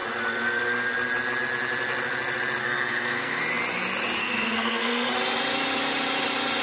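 Central Machinery 40981 12-inch band saw running with its blade off, its variable-speed motor and belt-driven wheel spinning. The whine climbs in pitch through the first half as the speed is turned up, holds high, then starts to fall near the end as the speed is turned down.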